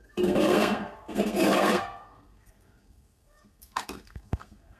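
Steel plate lids scraping and clattering twice as they come off a steel cooking pot, then a few sharp knocks of a steel ladle against the pot while stirring the chicken broth.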